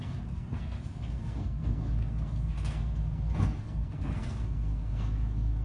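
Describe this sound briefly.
VDL DB300 double-decker bus driving in traffic, heard from inside: a steady low engine drone that rises and falls with the driving, with scattered short clicks and rattles from the body.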